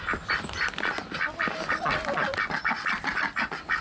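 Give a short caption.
A small backyard flock of domestic ducks quacking among laying hens: many short, overlapping calls.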